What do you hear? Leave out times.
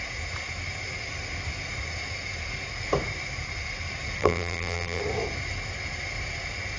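Steady hiss and sizzle of a pot of milk heating on a gas burner.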